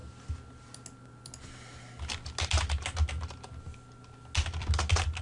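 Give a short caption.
Typing on a computer keyboard: a few short runs of keystrokes with pauses between them.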